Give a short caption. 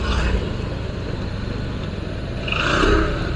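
Street traffic: a steady low engine rumble.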